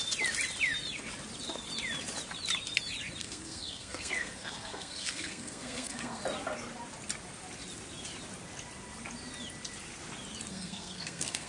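Small birds chirping over and over in short falling chirps, with a chicken clucking low now and then and a few sharp clicks.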